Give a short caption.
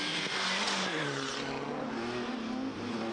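Rally car engines revving hard and changing gear as cars accelerate out of corners and pass one after another, the pitch climbing and dropping again and again.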